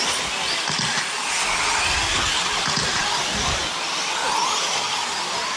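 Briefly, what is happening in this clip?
Several 1/10-scale electric RC stadium trucks racing: brushless motors and drivetrains whining over a steady hiss, the pitch rising and falling as they speed up and slow down.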